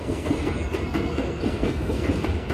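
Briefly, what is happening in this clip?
R179 New York subway cars passing close on elevated track, with steady wheel rumble and clickety-clack over the rail joints.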